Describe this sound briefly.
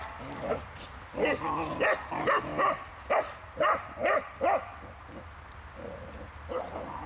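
English setter puppies barking in short, quick yaps while they wrestle in play.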